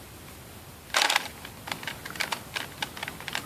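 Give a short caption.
5x5x5 puzzle cube being turned by hand: its plastic layers click as they rotate.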